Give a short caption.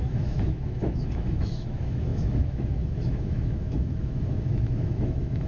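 Inside a moving passenger train carriage: the steady low rumble of the train running on the rails, with scattered short clicks and rattles.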